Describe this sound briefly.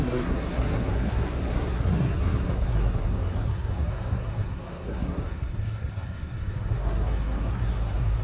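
Motorcycle engine running under way, mixed with wind and road noise on the microphone.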